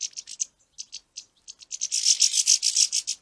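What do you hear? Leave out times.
A small songbird singing.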